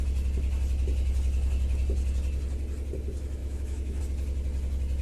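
Marker pen writing on a whiteboard: short strokes of the felt tip rubbing across the board, heard faintly over a steady low hum.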